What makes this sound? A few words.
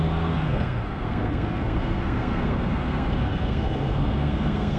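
motorcycle engine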